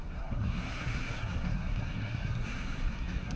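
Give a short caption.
Wind buffeting the microphone of a handcam during a tandem parachute descent under canopy, a dense low rumble.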